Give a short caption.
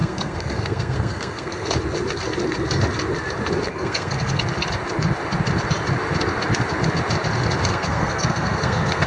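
A gaited horse's hoofbeats on frozen, rutted dirt as it moves in a smooth, even gait under a rider, an even rhythmic beat that keeps going throughout.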